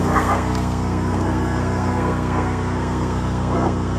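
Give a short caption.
Chevrolet Silverado 1500 pickup's engine idling steadily.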